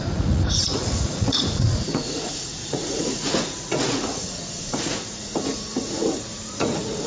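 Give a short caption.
Sugar syrup boiling with paneer cubes in a non-stick kadai, a steady bubbling hiss, with a wooden spatula knocking and scraping against the pan now and then as the paneer is stirred gently.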